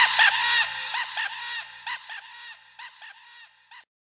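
The closing tail of a Brazilian funk track: a short, high-pitched vocal snippet repeats again and again as an echo, fading away, while a low bass note holds and then stops about halfway through.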